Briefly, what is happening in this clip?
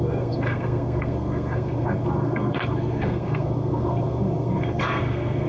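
A child making wordless play noises with his voice: short sliding, wavering vocal sounds.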